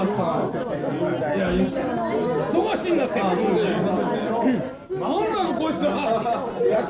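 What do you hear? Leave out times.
Several people talking loudly over one another in a crowded room.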